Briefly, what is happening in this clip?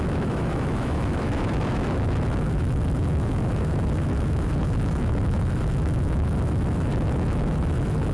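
Quadcopter drone's motors and propellers running, a loud steady hum over hiss whose pitch shifts in steps as the drone flies.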